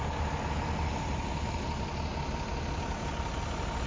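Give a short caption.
Fire engine's diesel engine idling: a steady low rumble with a faint hum on top.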